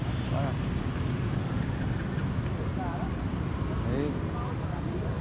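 Outdoor street-market ambience: a steady low rumble throughout, with scattered voices of people talking in the background.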